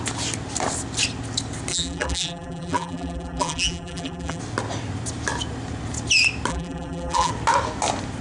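Pickleball rally at the net: paddles hitting a plastic pickleball back and forth in short sharp pops, roughly one to two a second. Sneakers squeak on the hard court, the loudest squeak a little before the end.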